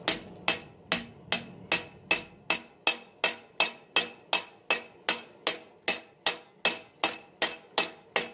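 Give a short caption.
Hand hammer striking a red-hot 80CrV2 steel knife blade on a small cast steel anvil, drawing out the blade, with sharp ringing blows.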